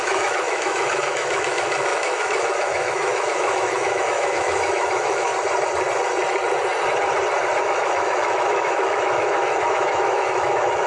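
Electric meat grinder running steadily as peeled hard-boiled eggs are fed onto its spinning auger. It starts abruptly, and about a second before the end it jumps louder and changes tone.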